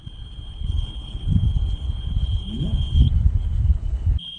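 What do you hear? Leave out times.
CTI I297 Skidmark high-power rocket motor firing on a model rocket launch.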